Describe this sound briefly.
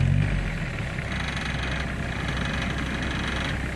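Engines of off-road pickup trucks running on snow.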